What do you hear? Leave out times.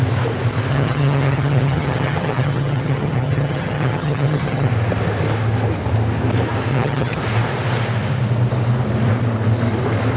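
Racing jet skis (personal watercraft) running out on the water, a steady engine drone that shifts in pitch now and then, mixed with surf and wind buffeting the microphone.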